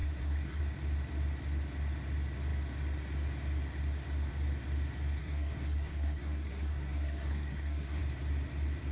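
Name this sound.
train diesel engine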